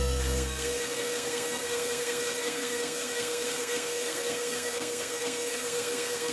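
Hydraulic forging press power unit running, its electric motor and pump giving a steady whir with a constant tone. A deep, heavy hum fades out about half a second in as the press comes off load, leaving it idling between presses.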